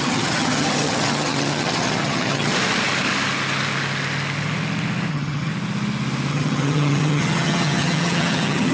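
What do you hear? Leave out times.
Steady rushing noise of a flooded river pouring under a road bridge.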